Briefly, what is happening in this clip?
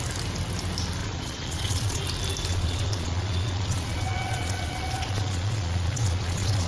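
Beetroot kebabs shallow-frying in oil in a nonstick pan: a steady sizzle full of small crackles and pops, over a low steady hum.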